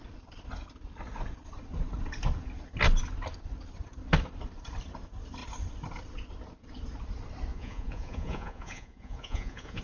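Scattered metallic clicks and knocks of door lock hardware as the door and its jamb security device are locked, with a steady low rumble underneath; the two sharpest clicks come about three and four and a half seconds in.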